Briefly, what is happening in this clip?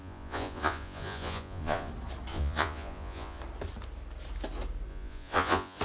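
Hands handling and opening a cardboard product box: scattered rustles, scrapes and taps of cardboard over a low steady hum.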